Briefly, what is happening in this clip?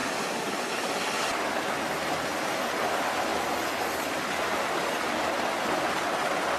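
Navy Seahawk helicopter hovering while lifting a sling load: a loud, steady rushing noise of turbine and rotor wash, with no clear beat of the blades.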